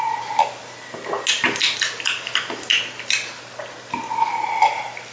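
A person drinking from a plastic cup: quiet sips and swallows, with a quick run of wet clicks and gulps in the middle.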